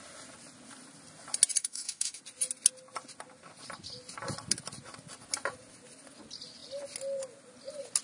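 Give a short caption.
Light metallic clicks and scrapes of a small screwdriver and cast iron sealing rings being worked on a tractor transmission input shaft.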